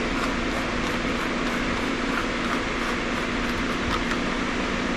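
Steady hum and rushing of a running electric fan, with a low even drone that holds unchanged.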